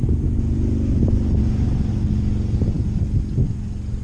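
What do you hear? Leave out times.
Wind buffeting the microphone of a camera riding on a moving bicycle.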